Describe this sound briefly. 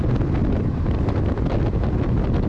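Wind buffeting the microphone, with the low, steady rumble of a moving train underneath.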